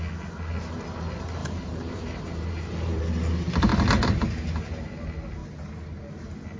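Chair of a Poma Challenger high-speed quad chairlift running along the line with a steady low rumble. About four seconds in, a rising rumble builds into a brief rattling clatter as the chair's grip rolls over a tower's sheave train.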